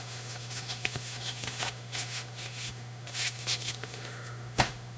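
Baseball trading cards being handled and slid against each other: soft scattered rustles and ticks, with one sharp click near the end, over a steady low hum.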